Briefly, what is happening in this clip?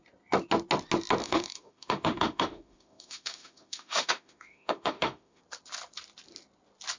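Rubber mallet rapidly tapping an antique tenon saw's brass back and wooden handle into place while the saw is held in a vise.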